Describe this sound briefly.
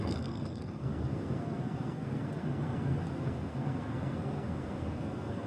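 A car driving, with steady road and tyre noise and a low engine rumble.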